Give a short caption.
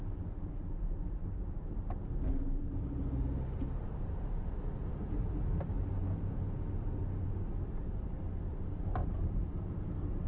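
Car driving, heard from inside the cabin: a steady low engine and road rumble.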